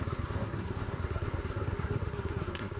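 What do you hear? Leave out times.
2013 Victory Cross Country Tour's Freedom 106 V-twin engine idling steadily.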